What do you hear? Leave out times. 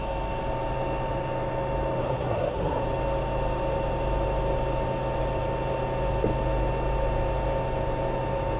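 Creality LD-001 resin printer running with a steady motor hum and a whine.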